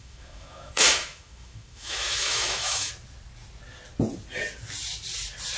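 A single sharp knock about half a second in, then a rag rubbing along the grinder table's metal slideways, wet with WD-40, in several short wiping strokes, with a couple of lighter clicks between them.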